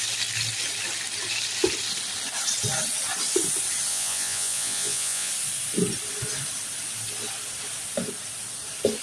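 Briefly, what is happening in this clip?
Chicken sizzling in oil in a wok while a wooden spatula stirs it through ground spices.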